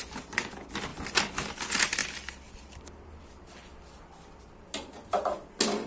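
Plastic bag rustling and crinkling as frame parts are handled, followed by a few separate sharp knocks and clicks as the white rods and corner pieces of a delivery backpack's frame are handled.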